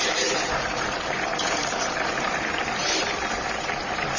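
Chicken pieces with tomato, onion and chilli powder frying in a pot on the stove, a steady sizzle with a few short clicks.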